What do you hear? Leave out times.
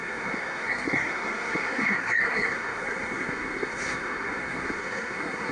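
Australian magpies squawking over a steady outdoor hiss, heard as footage played back through a tablet's speaker.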